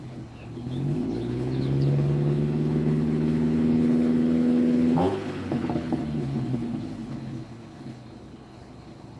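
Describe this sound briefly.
2005 GMC Canyon's 2.8-litre inline-four exhaust, through a Flowmaster 40 Series muffler on the stock piping, idling with a steady burble and revved in place with several quick throttle blips.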